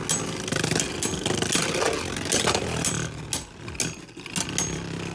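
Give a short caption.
Beyblade spinning tops clashing inside a plastic stadium.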